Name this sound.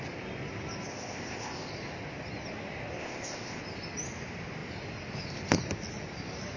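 ambience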